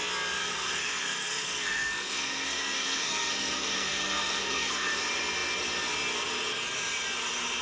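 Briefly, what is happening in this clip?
Portable table saw running and ripping a 2x4 lengthwise, a steady loud whine of the blade cutting wood. After a break, a power tool's motor spins up to a steady high whine and winds down.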